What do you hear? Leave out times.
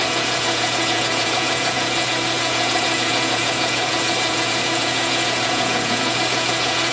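Gear-head metal lathe running steadily while a boring bar cuts a bore in a part held in the chuck.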